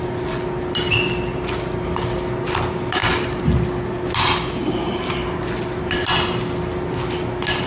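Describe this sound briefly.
Fork and spoon clinking and scraping against a ceramic bowl while mixing a thick ground-meat filling.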